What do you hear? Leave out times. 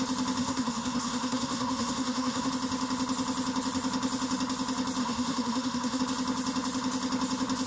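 Steady motor hum in a small spray booth, with short bursts of high air hiss from a spray gun several times.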